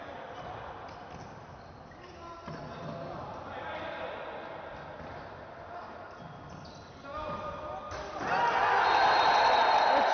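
Futsal play in a sports hall: the ball kicked and bouncing on the wooden floor, with players calling out. About eight and a half seconds in, a sudden burst of loud shouting and cheering breaks out as a goal is scored.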